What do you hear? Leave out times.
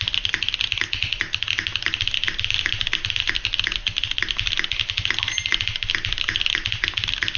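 Continuous fast typing on a plateless 7v custom mechanical keyboard with lubed, filmed Cobalt POM linear switches and GMK doubleshot ABS keycaps.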